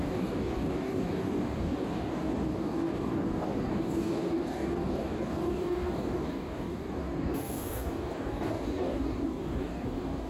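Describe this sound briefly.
New York City Subway train running through the station with a steady rumble and motor hum.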